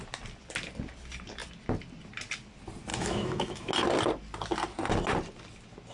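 Handling noises from a DeWalt DWP611 compact router being turned over and adjusted in the hands: scattered clicks, knocks and rustling, loudest about four and a half and almost five and a half seconds in.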